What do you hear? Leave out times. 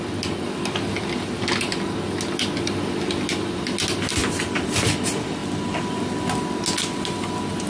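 Scattered light clicks and taps at irregular intervals as thick cake batter is poured from a metal mixing bowl into a parchment-lined glass baking dish.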